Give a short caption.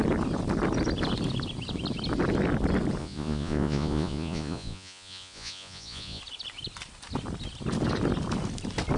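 Hoofbeats of a saddled Nokota stallion moving around a dirt round pen on a lunge line, under loud low rumbling noise that drops away briefly a few times.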